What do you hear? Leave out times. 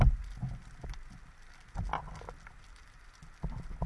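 Underwater sound picked up by a camera on a speargun: scattered clicks and a few dull knocks as the gun moves along a reef rock.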